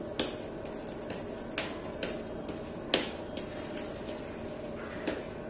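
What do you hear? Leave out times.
A scatter of light clicks and taps from hands handling dough and utensils at a kitchen counter.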